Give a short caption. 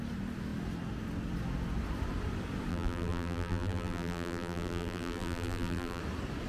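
Street traffic: motor vehicles running and passing, a steady low rumble.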